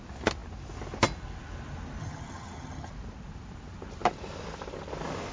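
Steady low rumble of a 1959 Chevrolet Brookwood heard from inside its cabin, with three sharp clicks: two close together near the start and one about two-thirds of the way through.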